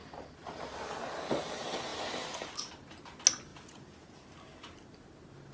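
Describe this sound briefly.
A glass ginger beer bottle being handled at a table.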